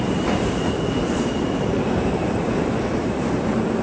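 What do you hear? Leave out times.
R160 subway train pulling into the station and braking to a stop: a loud steady rumble of wheels on rail.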